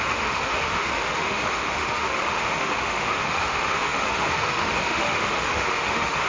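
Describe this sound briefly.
Steady rain falling, an even hiss.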